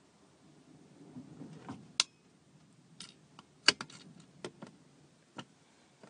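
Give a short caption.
Sharp plastic clicks and snaps from a fibre-optic cleaver and fibre holder as their clamps and lids are opened and shut while an optical fibre is loaded, about half a dozen clicks with light handling rustle before them.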